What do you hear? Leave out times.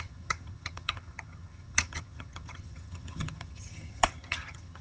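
Scattered small plastic clicks and taps as a white USB charging cable is handled and plugged in, over a faint steady low hum.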